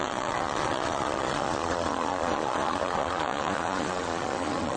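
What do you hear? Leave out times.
Helicopter running on its pad with the rotor turning.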